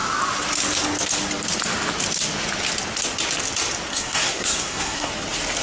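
Trials bicycle being hopped and ridden: a run of irregular sharp clicks and light knocks over steady outdoor background noise, thickest between about a half and five seconds in.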